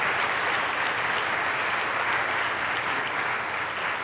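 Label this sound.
applause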